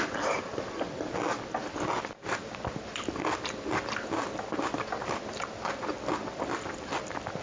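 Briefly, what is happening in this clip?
Close-miked chewing of rice and fish curry eaten by hand.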